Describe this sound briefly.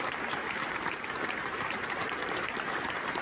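Large crowd applauding, a dense, steady mass of clapping.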